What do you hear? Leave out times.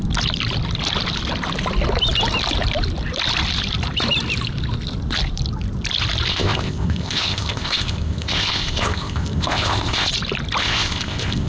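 Kayak paddle strokes splashing through the water in a steady run.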